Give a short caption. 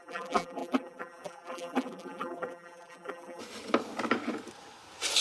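Irregular clicks, taps and knocks as a sewer inspection camera's push cable is fed along a drain line.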